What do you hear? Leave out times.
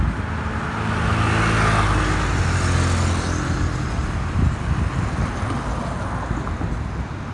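Airbus A320neo jet airliner with CFM LEAP-1A turbofan engines flying overhead.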